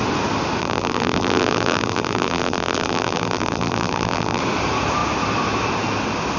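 Steady outdoor noise of wind on the microphone over a faint, distant rumble of traffic.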